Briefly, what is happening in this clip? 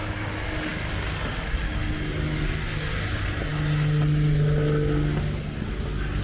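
Road traffic.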